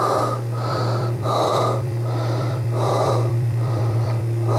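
A person breathing noisily close to the microphone, a soft breath in or out about every second, over a steady low hum.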